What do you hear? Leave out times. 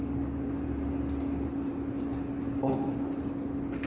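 Scattered faint, light clicks of computer controls being worked, about seven of them, over a steady low hum.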